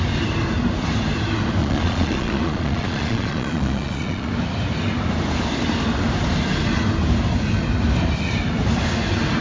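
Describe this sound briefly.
Double-stack intermodal well cars of a freight train rolling past at speed, wheels clattering over the rails with a wavering squeal from the wheels.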